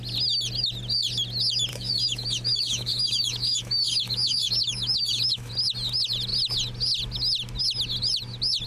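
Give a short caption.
A crowd of Black Broiler baby chicks peeping without pause, many short high calls overlapping, over a steady low hum.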